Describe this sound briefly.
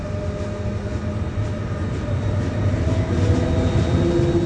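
Electric passenger train running through on the track.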